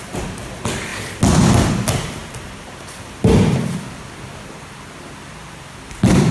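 Three heavy thuds of bodies hitting the tatami mats as aikido partners are thrown and take breakfalls, each with a short echo from the hall.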